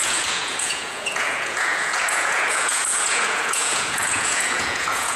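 Table tennis rally: the ball clicking back and forth off rackets and the table, over the steady noise of a busy hall with other tables in play.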